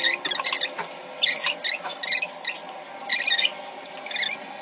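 Gloved hand rubbing a baking-soda-and-oil paste onto the label of a plastic bottle: short, hissing rubbing strokes at irregular intervals.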